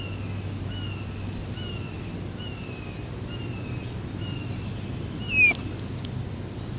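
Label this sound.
bird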